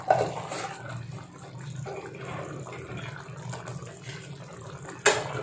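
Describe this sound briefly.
Jackfruit and prawn curry simmering in a frying pan, a faint steady bubbling and hiss.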